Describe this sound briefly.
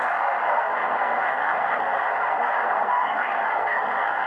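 Tecsun PL-680 shortwave receiver in lower-sideband mode giving steady loud static as it is tuned up the 40-meter amateur band.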